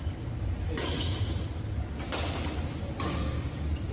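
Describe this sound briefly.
Badminton rackets striking the shuttlecock in a rally.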